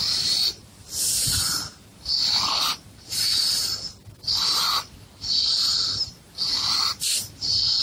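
Shiba Inu breathing faintly, about once a second in short wheezy breaths through the nose: the laboured breathing of a dog too weak to hold on. A brief click about seven seconds in.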